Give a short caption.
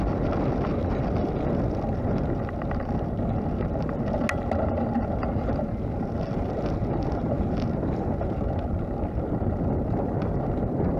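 Bicycle riding over brick paving: a steady low rumble of wind on the microphone and tyre noise.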